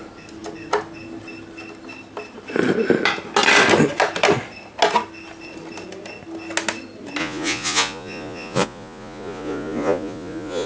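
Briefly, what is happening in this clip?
Small metal parts and hand tools clinking, knocking and scraping on a work surface while a blender is being taken apart for repair.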